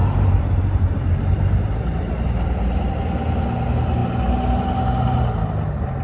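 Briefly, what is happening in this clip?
Diesel freight locomotives running with a steady low engine note, consistent with the train's rear helper locomotives passing.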